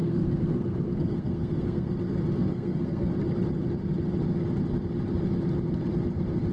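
Pontoon boat running at full speed: its motor gives a steady, unbroken drone, with water rushing along the pontoon hull.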